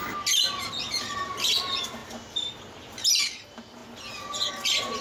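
Caged rainbow lorikeets calling: short, shrill, high-pitched screeches, about five of them, spaced irregularly a second or so apart.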